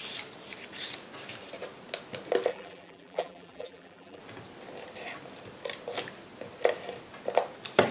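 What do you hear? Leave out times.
Hands handling and folding a small cardstock box: paper rubbing and rustling, with scattered light clicks and taps.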